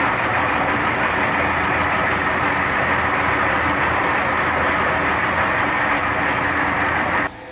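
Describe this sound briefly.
Horizontal milling machine cutting the serrated edge of a long metal roll-sealing-heater bar.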